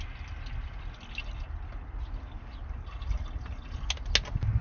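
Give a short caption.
Water poured from a bottle into a truck's cooling system to top it off.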